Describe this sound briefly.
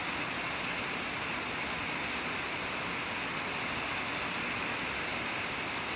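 Heavy rain falling in a steady downpour: a dense, even hiss of water that never lets up.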